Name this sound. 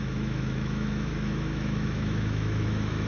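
riding mower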